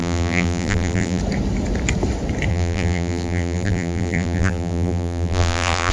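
Maine Coon cat licking and nibbling its paw pads, faint small wet clicks of its mouth. Near the end, rustling steps start up in the thin snow.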